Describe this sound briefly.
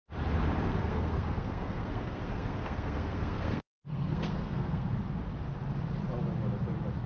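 City street ambience: steady traffic noise with passing cars and indistinct voices of people nearby.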